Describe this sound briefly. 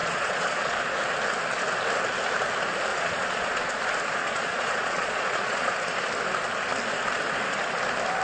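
Theatre audience applauding steadily in sustained clapping.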